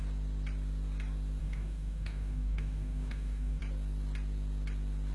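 Regular ticking, about two ticks a second, over a steady low hum.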